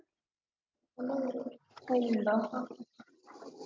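Speech coming through video-call audio in short, broken stretches, after about a second of complete silence at the start.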